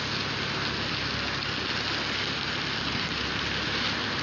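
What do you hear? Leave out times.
Aquila A211's Rotax 912 engine and propeller at full takeoff power on the takeoff roll of a touch-and-go, heard from far off as a steady drone under a hiss.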